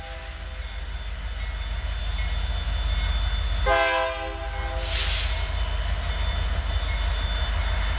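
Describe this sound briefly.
Union Pacific freight locomotive's air horn sounding a multi-note chord for a grade crossing.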